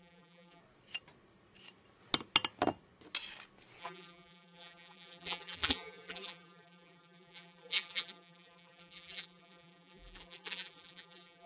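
Hand-drill spindle spun between the palms against a goldenrod gall hearth, giving short irregular bursts of scraping and sharp clicks with brief pauses between them.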